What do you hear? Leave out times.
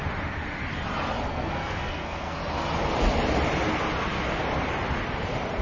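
Wind rushing over the microphone of a moving motorcycle ride, a steady loud rush with a low rumble underneath.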